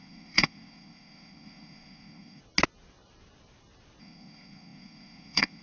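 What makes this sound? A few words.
mouse click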